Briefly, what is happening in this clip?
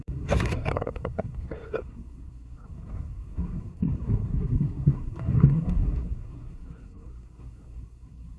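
UAZ 2206 van driving slowly over a rough dirt track, heard from inside the cab: a low engine and drivetrain rumble with irregular knocks and body rattles over the bumps.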